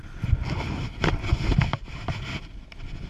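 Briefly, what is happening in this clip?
Wind rushing over a moving action camera's microphone, with skis sliding and scraping on packed snow. The noise is steady, with several louder short bursts.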